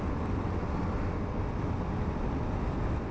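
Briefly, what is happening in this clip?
BMW G310 GS single-cylinder motorcycle running at road speed, with a steady rush of wind over the microphone.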